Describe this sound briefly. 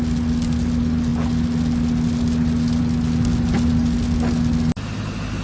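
Car engine and road noise heard inside the cabin while driving.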